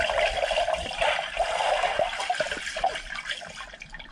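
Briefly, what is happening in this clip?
Water heard through an underwater microphone in a swimming pool.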